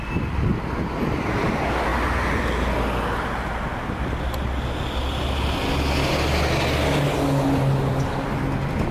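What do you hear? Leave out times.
Road traffic: cars passing close by one after another on the street, their engines and tyres swelling and fading several times.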